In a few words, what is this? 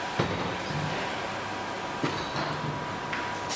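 hiss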